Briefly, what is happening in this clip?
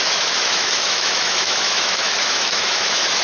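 Steady rain falling, an even, unbroken hiss of drops with no thunder.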